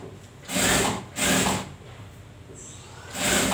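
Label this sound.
sewing machine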